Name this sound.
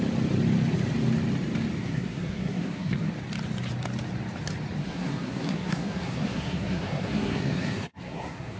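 traffic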